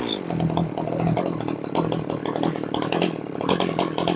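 Robin NB2200 two-stroke brushcutter engine dropping from high revs to idle in the first moments, then idling with an uneven beat. It cuts off suddenly near the end.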